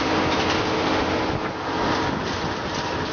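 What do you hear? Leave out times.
Inside a Leyland Olympian 11m double-decker bus under way.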